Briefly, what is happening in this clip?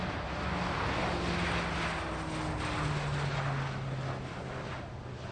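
Grumman E-2C Hawkeye's twin turboprop engines running at high power as it takes off and flies past: a steady propeller drone over a loud rushing noise.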